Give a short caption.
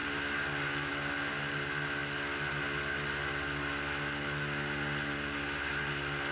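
Airboat engine and propeller running loud and steady.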